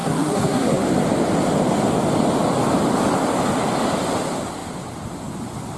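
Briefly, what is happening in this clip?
Ocean surf breaking and foam washing up a sandy beach.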